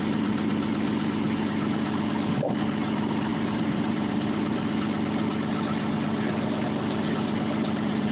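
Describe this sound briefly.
Volvo 360 excavator's diesel engine idling steadily, a low even hum.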